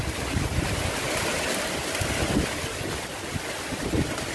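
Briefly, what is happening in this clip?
Typhoon-force wind and heavy rain: a steady rushing roar, with gusts buffeting the microphone in low rumbles.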